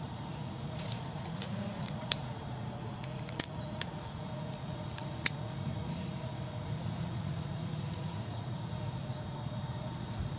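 A few sharp crackles and pops, about six in the first half, from a stick heating up over hot embers in a Bushbox XL wood-burning stove until it catches, over a steady low background hum.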